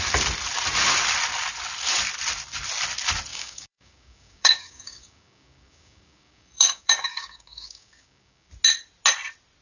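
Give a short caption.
Plastic disposable gloves crinkling and cubed Korean radish rustling in a metal bowl as the cubes are rubbed hard with red pepper flakes.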